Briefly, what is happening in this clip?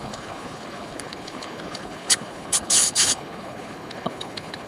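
Rock hyrax nibbling and scratching at loose gravel: a scatter of small clicks and crunches.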